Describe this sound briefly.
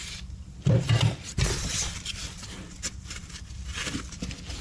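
Wrench and metal fittings clinking and scraping as the AC compressor's refrigerant lines are fitted and their bolts tightened: irregular clicks and knocks with a few sharper clanks.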